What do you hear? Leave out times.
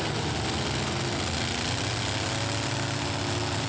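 Demolition derby car engines running and revving together over a steady low rumble, their pitch rising and falling.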